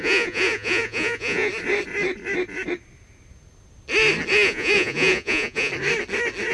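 Rapid, regular run of duck quacks at about four a second. It breaks off for about a second near the middle, then resumes at the same pace.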